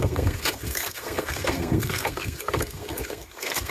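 Water lapping and slapping against the hull of a small outrigger boat, with scattered short knocks and clicks.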